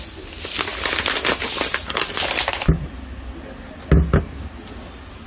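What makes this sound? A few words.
plastic bag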